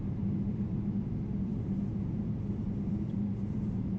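Cabin noise of a Boeing 777-300ER on its takeoff run: a steady low engine drone with rumble, and a faint high hiss that joins in about two seconds in.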